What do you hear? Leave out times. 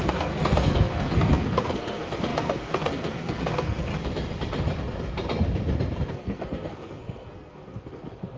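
Five-car electric limited-express train passing at speed, its wheels clacking rapidly over the rail joints.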